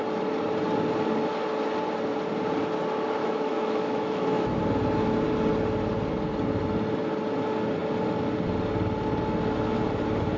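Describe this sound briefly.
A boat's engine running at a steady speed: an even, unchanging hum.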